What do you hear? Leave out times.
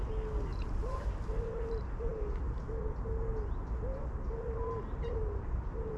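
Pigeons cooing.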